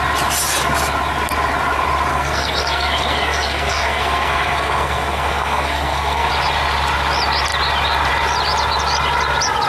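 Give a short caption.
Steam-hauled heritage train (locomotive 477.043 with a T458 diesel) running in the distance: a steady low rumble with a faint mid-pitched drone.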